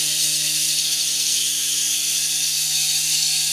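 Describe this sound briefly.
Pancake electric motor running steadily, its spinning disc rotor giving a constant hum over a high hiss.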